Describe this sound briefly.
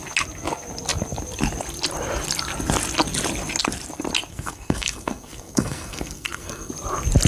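Close-miked eating: a person biting and chewing mouthfuls of rice and brinjal curry eaten by hand, with many small clicks and crunches, and fingers mixing rice on a steel plate.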